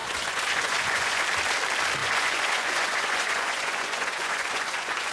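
Live audience applauding steadily, dying down near the end.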